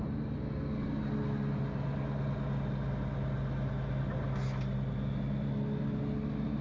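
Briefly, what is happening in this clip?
Heavy diesel truck engine running steadily.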